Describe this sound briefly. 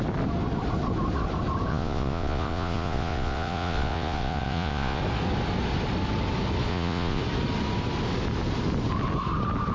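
Rental kart engine running hard at race pace, recorded onboard with heavy wind on the microphone. The engine note climbs on the straights and drops into the corners. Short wavering squeals from the tyres come a few times through the turns.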